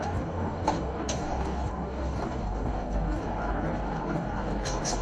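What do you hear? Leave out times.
Pot of baby potatoes in spiced mustard water boiling hard, bubbling steadily.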